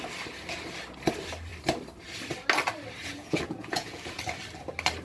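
Sliced mango being tossed and mixed by hand in a plastic bowl in a stainless steel sink: irregular clacks and knocks as the bowl and fruit shift against each other and the sink.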